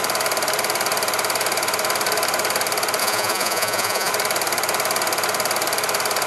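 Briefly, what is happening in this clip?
Super 8 film projector running, a steady, unchanging mechanical whirr.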